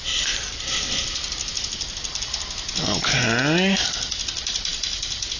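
Rapid, evenly spaced clicking of a keyboard key tapped over and over to get into the BIOS as the computer boots. A short wordless hum from the man, rising and falling in pitch, comes about three seconds in.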